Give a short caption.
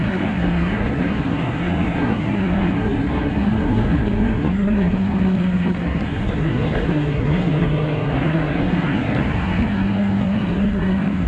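A 2009 Yamaha Vector snowmobile's four-stroke three-cylinder engine running on the move, over a steady rushing noise.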